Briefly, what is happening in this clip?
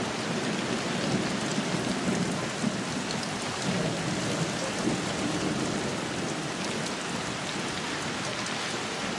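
Heavy rain falling steadily on garden shrubs.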